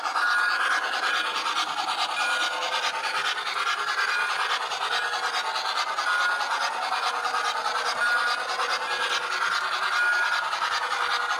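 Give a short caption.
O-gauge model steam locomotive running along three-rail track, its wheels and motor making a steady rattling rumble heard close up from on board the train.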